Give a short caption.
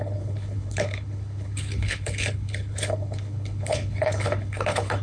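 Kittens batting at a plastic ball track tower: irregular clacks and rattles as paws strike the plastic rings and the ball rolls round the tracks, over a steady low hum.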